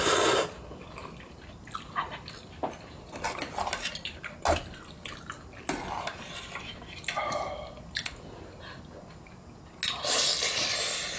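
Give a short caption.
Wooden chopsticks and a wooden spoon clicking and scraping against an aluminium ramen pot and a ceramic bowl as ramen noodles are dished up and eaten, with three longer, louder wet stretches of noodles being lifted and eaten.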